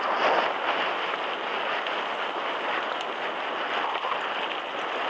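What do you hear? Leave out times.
Wind buffeting the action camera's microphone, mixed with mountain-bike tyres running over a dirt track, as a steady rushing noise.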